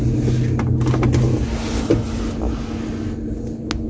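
Steady low hum inside a car's cabin with its systems running, with faint clicks and rustles and one sharp click near the end.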